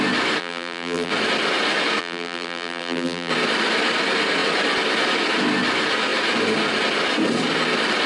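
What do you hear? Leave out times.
Loud steady static hiss.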